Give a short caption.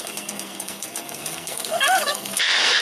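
Outdoor background with scattered faint clicks and a brief warbling chirp.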